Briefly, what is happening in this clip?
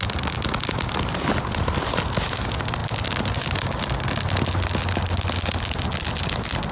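Dry rat-tail fescue straw burning, crackling and popping.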